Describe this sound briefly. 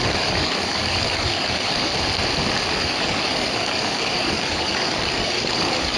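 Water spraying and gushing through the seam between the closed lock gates of the Chittenden Locks, a steady rushing hiss: Salmon Bay water leaking into the lock chamber.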